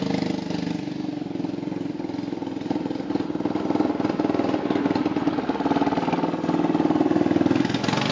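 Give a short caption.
Modified Predator 212cc single-cylinder four-stroke engine on a John Deere mower go-kart, running hard and revving up and down as the kart is driven.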